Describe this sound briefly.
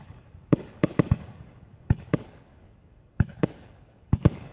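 Aerial fireworks bursting overhead.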